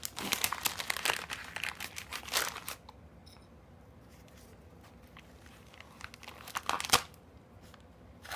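Grey plastic poly mailer bag crinkling as it is handled and pulled open. There is a quieter lull in the middle and one sharp crackle about three-quarters of the way through.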